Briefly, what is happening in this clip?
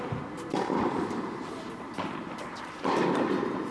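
Tennis balls being hit in a rally: sharp pops of the racket striking the ball.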